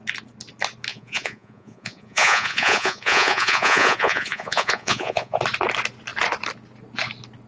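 Foil wrapper of a hockey trading-card pack being torn open and crinkled by hand. A few short crinkles come first, then a longer spell of tearing and crinkling from about two seconds in.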